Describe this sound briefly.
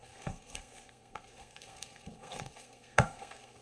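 A plastic spoon knocking and scraping against a metal mixing bowl while slime is stirred with its activator.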